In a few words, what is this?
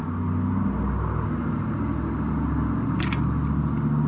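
engine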